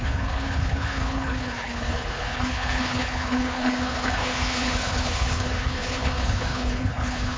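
Modified Tear-Into RC jet boat running on the water: its water-cooled 600-watt brushless inrunner motor on a 3S LiPo gives a high whine that holds a nearly steady pitch, dipping slightly now and then. A rush of water comes in the middle as it turns, over a low rumble of wind on the microphone.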